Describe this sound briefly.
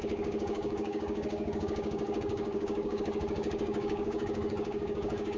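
A Tianli 1115 single-cylinder diesel inboard on a small wooden boat, running at a steady, even drone under way. Water rushes along the hull.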